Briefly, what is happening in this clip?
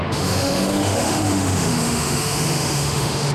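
Aerosol spray paint cans hissing in long sprays broken by brief pauses.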